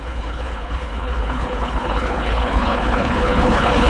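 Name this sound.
diesel locomotive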